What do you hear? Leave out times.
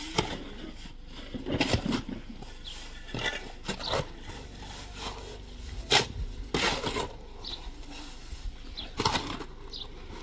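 Irregular knocks and scrapes of hand work with tools and building materials, about ten spread unevenly over the stretch, with no machine running.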